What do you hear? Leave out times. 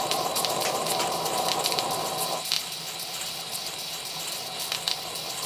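Steady hissing rush of steam venting from a small homemade boiler's pop-off valve, set at 10 psi and blowing because the boiler has reached that pressure, along with its burner.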